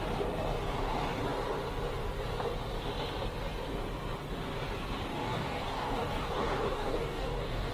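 Wooden planchette sliding across a wooden Ouija board under fingertips, a continuous rubbing scrape that runs unbroken.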